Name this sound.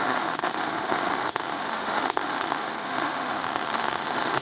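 welder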